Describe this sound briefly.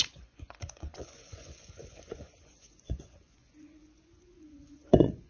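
Batter being mixed by hand in a mixing bowl.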